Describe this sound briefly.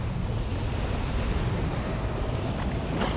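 Strong wind buffeting the microphone of a paraglider's action camera in flight: a loud, steady rumble.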